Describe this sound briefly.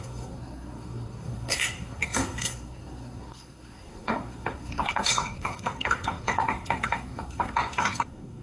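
Kitchen work with dishes and utensils: scattered knocks and clinks.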